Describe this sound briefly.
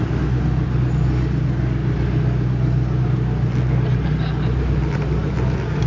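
Koenigsegg One:1's twin-turbo 5.0-litre V8 idling with a steady deep note.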